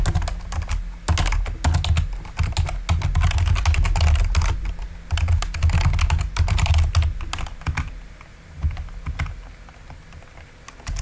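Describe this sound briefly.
Computer keyboard typing in quick runs of keystrokes.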